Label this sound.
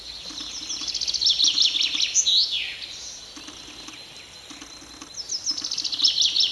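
bird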